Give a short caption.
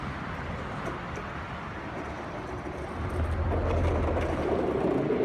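Street traffic.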